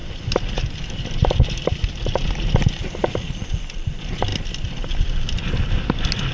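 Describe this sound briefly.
Mountain bike running fast down a dirt trail: a steady low rumble of tyres on the ground with irregular knocks and rattles as the bike clatters over bumps.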